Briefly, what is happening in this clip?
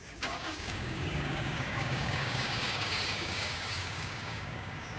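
A single thud.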